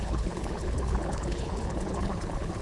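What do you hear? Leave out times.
Steady rush of running, splashing water with a deep low rumble underneath.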